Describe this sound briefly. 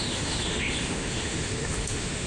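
Outdoor rural ambience: a steady rushing background noise with small birds chirping now and then, and a few short light clicks.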